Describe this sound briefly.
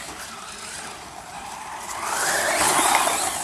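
Electric RC monster truck driving through snow.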